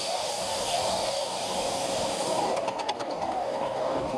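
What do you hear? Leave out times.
Ridable live-steam Pacific locomotive running with its passenger cars, making a steady running noise of wheels on rails.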